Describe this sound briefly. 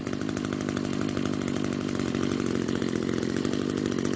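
Echo SRM-210 string trimmer's small two-stroke engine running at high revs.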